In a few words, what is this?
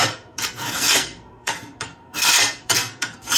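file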